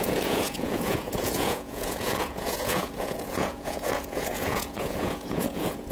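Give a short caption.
Frost being crunched and chewed close to the microphone: a run of sharp, irregular crackles.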